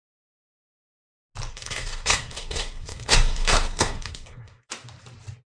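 Foil trading-card pack being torn open and its wrapper crinkled, a dense crackle of about three seconds. A single sharp snap and a short rustle follow about four and a half seconds in.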